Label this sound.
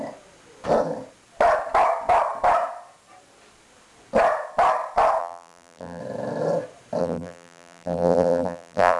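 dog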